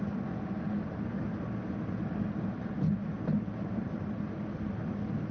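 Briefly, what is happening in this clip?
Steady low road rumble inside a car cruising on a highway, with a few brief thumps along the way.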